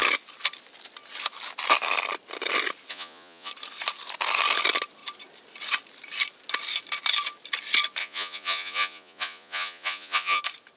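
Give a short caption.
A small metal hand tool scraping and chipping at packed snow against a buried wooden board in rapid, repeated strokes, with short pauses between bursts.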